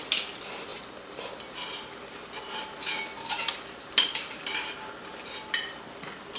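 Metal spoons, a fork and chopsticks clinking and scraping against ceramic bowls as two people eat hot pot, in scattered light taps with one sharper clink about five and a half seconds in.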